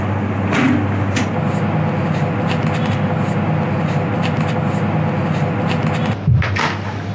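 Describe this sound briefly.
Sheet-metal baking trays of cookie dough being slid onto the racks of a convection oven and the oven door shut: a string of metal clatters and knocks over a steady low hum.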